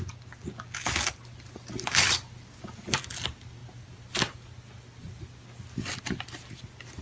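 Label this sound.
wrapping paper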